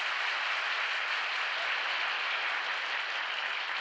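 A large crowd applauding, steady and sustained.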